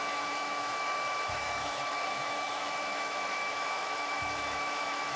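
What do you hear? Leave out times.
White Conair hair dryer running steadily, heating the action figures' plastic heads to soften them.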